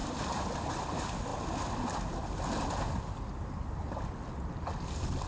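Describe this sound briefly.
Water splashing and sloshing as a horse wades and paws in a shallow pond.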